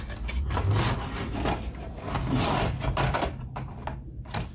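Plastic packaging of model railroad snap-switch turnouts being handled, with irregular crinkling, rustling and small clicks.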